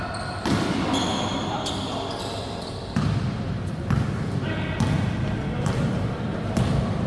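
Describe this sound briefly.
Basketball being bounced and played on a hard indoor court, with repeated sharp thuds of the ball, short high sneaker squeaks and players' indistinct voices, all echoing in a large gym hall.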